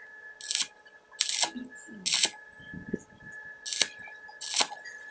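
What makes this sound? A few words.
arc welder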